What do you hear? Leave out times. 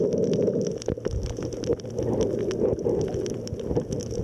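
Muffled underwater sound from a submerged camera.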